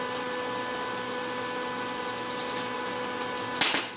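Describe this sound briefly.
Lincoln 180 MIG welder humming.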